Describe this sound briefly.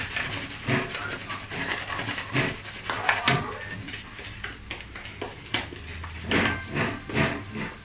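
Shaving brush working lather over the cheeks and chin.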